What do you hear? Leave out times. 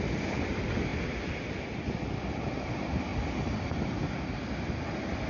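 Steady rushing noise of wind and surf.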